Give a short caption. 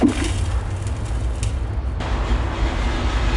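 Repotting a rosemary plant.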